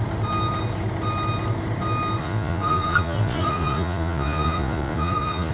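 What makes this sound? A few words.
reversing alarm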